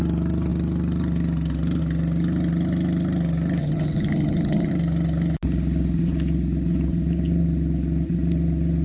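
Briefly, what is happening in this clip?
Can-Am Ryker Rally's Rotax 900 ACE three-cylinder engine idling steadily through an aftermarket exhaust.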